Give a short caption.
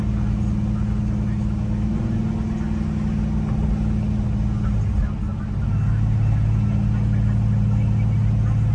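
The big-block 454 V8 of a 1970 Chevelle SS 454 running under way, heard from inside the cabin: a steady low engine note whose pitch steps up and down a few times as the throttle and speed change.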